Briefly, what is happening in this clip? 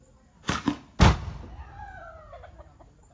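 Aerial firework shells bursting.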